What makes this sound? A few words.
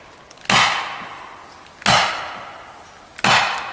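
felling wedge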